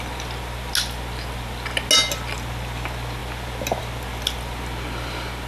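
A metal fork clinking and scraping against a dinner plate a few times, the loudest clink about two seconds in with a brief ring, over a steady low hum.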